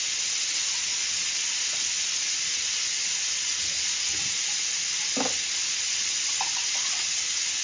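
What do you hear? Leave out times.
Chicken liver, carrot and onion sizzling steadily in a non-stick pan over a turned-down gas flame.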